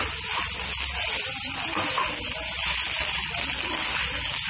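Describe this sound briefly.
Puffed-rice upma frying with a steady sizzle in a non-stick pan as it is stirred with a spatula. Scattered short scrapes and taps of the spatula against the pan come through.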